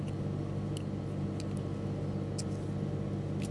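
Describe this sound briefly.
Steady low electrical hum.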